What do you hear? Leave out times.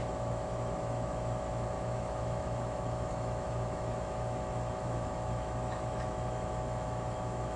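Hermetic compressor of a General Electric Monitor Top refrigerator running with a steady hum and a slight regular throb, working under load at about 175 PSI on the high side.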